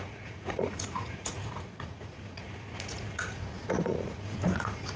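Crunching and clicking of a hard, chalky white block being bitten and chewed, in scattered short crisp snaps with a sharper crack about four seconds in.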